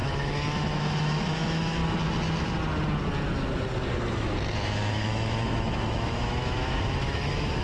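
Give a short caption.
Two-stroke TaG cadet racing kart engine running hard on a circuit, its pitch rising and falling over and over as it accelerates down straights and eases off for corners.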